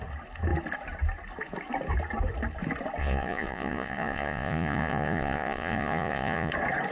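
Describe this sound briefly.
Underwater sound of scuba diving.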